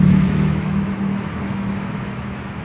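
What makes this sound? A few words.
vehicle engine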